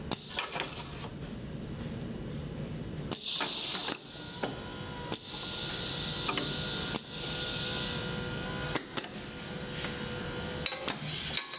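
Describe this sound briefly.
Festo modular sorting station running: a conveyor hums steadily while pneumatic cylinders clack sharply a dozen or so times.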